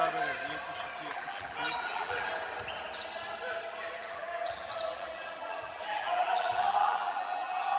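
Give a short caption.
Basketball bouncing on a hardwood gym floor during play, with voices shouting that echo in the large hall.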